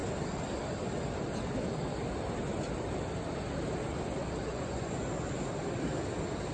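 Steady background noise of a crowded hall: an indistinct murmur of many people, with no single sound standing out.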